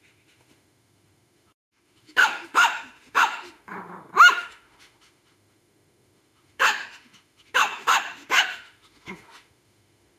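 Three-month-old Shih Tzu puppy barking in short sharp yaps: a run of four or five barks about one and a half seconds in, then, after a pause, four more about six and a half seconds in.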